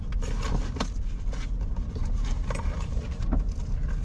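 Steady low rumble of a car's engine running, heard inside the cabin, with scattered scrapes and clicks from a taped cardboard mailing box being handled and opened.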